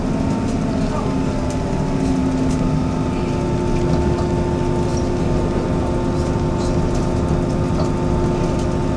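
Diesel passenger train running along, heard from inside the carriage: a steady rumble of wheels on the rails, with a few steady humming tones over it and occasional faint clicks.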